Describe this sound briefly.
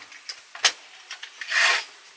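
Small clicks and taps of plastic and metal parts as a cassette recorder's opened chassis and tape mechanism are handled.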